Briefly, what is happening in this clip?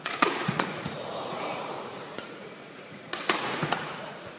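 Badminton rackets striking a shuttlecock in quick, sharp cracks during a fast doubles rally. Between the shots the crowd shouts and cheers in waves.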